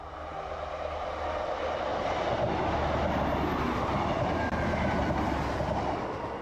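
A train passing by: a steady rush of rolling noise with a low hum underneath that grows louder, is loudest in the middle, and fades toward the end.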